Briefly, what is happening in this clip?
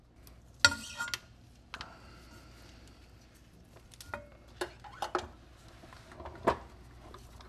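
Hand tools and metal parts clinking and knocking at an irregular pace.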